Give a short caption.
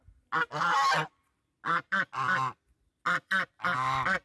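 Two domestic geese honking loudly and over and over, in quick runs of calls with short pauses between them.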